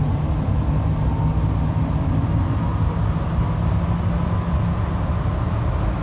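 Cabin noise inside an Alstom NS-93 rubber-tyred metro train running at speed: a steady low rumble from the tyres and running gear, with a faint whine that rises slightly in pitch.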